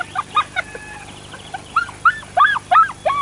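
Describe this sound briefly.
Husky puppies yipping and whining.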